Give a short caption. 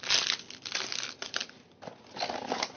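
Plastic wrapping on diamond painting kit packs crinkling and rustling as they are handled, in irregular bursts with brief pauses.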